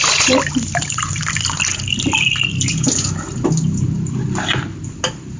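A stream of water splashing into a plastic tub, cut off abruptly about half a second in, followed by scattered drips and a fading trickle as the water settles.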